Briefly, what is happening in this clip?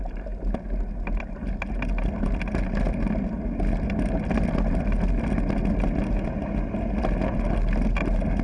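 Mountain bike riding fast down a gravel and dirt trail, heard through the rider's action camera: steady rumble of tyres on the trail and the bike rattling, with wind buffeting the microphone and a few sharp knocks from bumps.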